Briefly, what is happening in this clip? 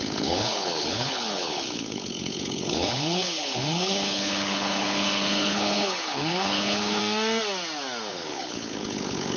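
Stihl MS180 two-stroke chainsaw running just after starting: it idles steadily.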